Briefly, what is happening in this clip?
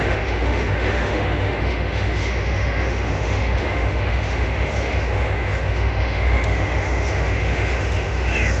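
Outdoor ambience: birds chirp and call now and then over a steady low rumble.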